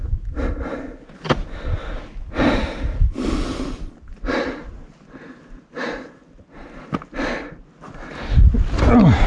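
A hiker breathing hard in short, regular puffs, about one a second, from the effort of climbing steep rock steps. Near the end comes a short sound falling in pitch, the loudest moment.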